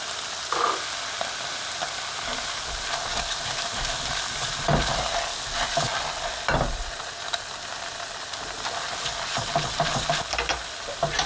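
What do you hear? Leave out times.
Silicone spatula stirring and scraping a butter-and-flour roux in a saucepan, with steady sizzling from the butter and irregular louder scrapes against the pan.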